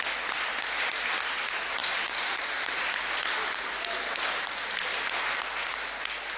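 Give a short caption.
Audience applauding.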